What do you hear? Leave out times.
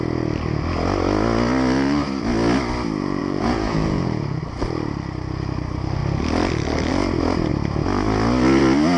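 Honda motocross bike's engine under race load, revving up and dropping back again and again as it is ridden round a dirt track, with short knocks through the ride.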